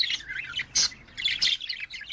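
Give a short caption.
Budgerigars chattering and warbling nonstop, with rapid chirps and sharp squawks in among them. This is the busy chatter of budgies in breeding mood.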